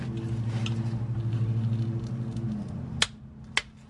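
A steady low hum from an unseen machine fades out about three seconds in. It is followed by two sharp metallic clicks about half a second apart, from the wrench on the differential drain plug that has just been torqued to 33 ft-lbs.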